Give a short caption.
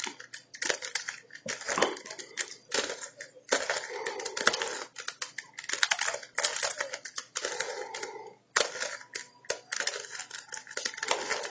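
Plastic 3x3 Rubik's cube being turned by hand, its layers clicking and rasping in quick, irregular runs of turns as the same move sequence is repeated to bring a piece into place.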